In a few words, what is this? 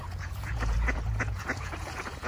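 duck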